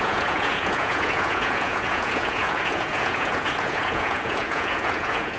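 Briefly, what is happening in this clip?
Audience applauding, starting all at once and holding steady.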